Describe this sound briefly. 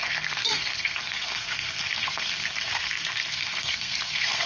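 Chicken pieces sizzling as they fry in hot oil in a pan.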